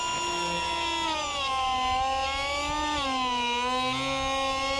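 Die grinder running at speed with a steady high whine as its bit cuts into the wood, the pitch dipping twice as the bit is pressed in and loaded.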